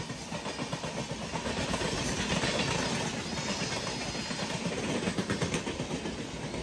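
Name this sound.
passing train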